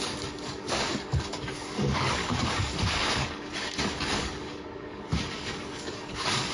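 Plastic packaging bags rustling and crinkling as items are handled, with a sharp knock about half a second in and a soft thump later.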